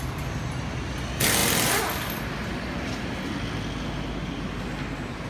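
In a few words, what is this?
air hose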